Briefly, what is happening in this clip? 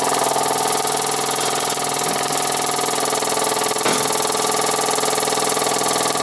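Wilesco toy steam engine running steadily at speed: a continuous rapid mechanical buzz with a hiss of steam.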